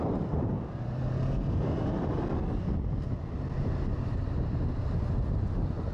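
2013 Honda CB500F's parallel-twin engine running at speed, a steady low hum, with wind rushing over the camera microphone.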